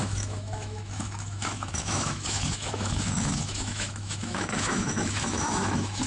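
A ballistic-polyester backpack being handled: irregular rustling and scraping of the fabric and zipper as a hand opens a compartment and feels around inside it.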